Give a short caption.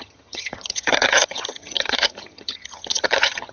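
Close-miked chewing and crunching of spicy enoki mushrooms in red sauce.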